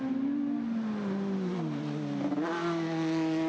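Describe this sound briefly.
Several autocross buggies' engines revving hard together. The pitch climbs under acceleration and drops back at each lift or gear change, again and again, as the buggies chase each other through the corners.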